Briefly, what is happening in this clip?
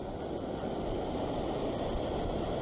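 Sea waves surging and breaking against a rock ledge, a steady rush of white water, with wind buffeting the microphone.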